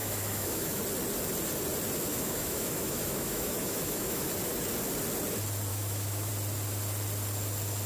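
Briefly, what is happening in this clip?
Steady aircraft engine drone heard inside the cabin of an air-refuelling tanker, carried by a strong low hum.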